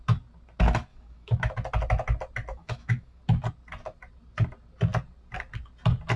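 Typing on a computer keyboard: irregular keystrokes, some in quick runs.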